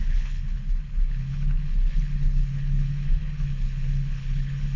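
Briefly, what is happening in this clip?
Subaru XV's flat-four engine pulling steadily at low speed on a rough dirt track: a low, muffled drone with tyre and suspension rumble underneath.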